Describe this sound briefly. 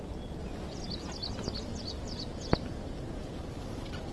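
A bird calling in two rapid runs of short, high chirps over a steady outdoor hiss.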